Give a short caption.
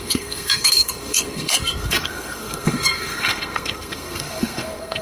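Cookware and utensils clinking.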